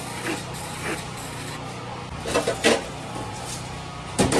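Steady low hum of bar equipment, with a few soft clicks early on and louder knocks and clatters about two and a half seconds in and again near the end, as a plastic cup and a sauce squeeze bottle are handled.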